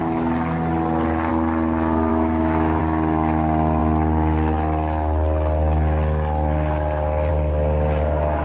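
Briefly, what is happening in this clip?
Pilatus PC-12 NG's PT6A turboprop engine and propeller running on the ground.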